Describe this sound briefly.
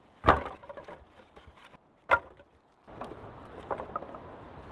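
Peeled wooden poles knocking and clattering together as they are laid onto a stack.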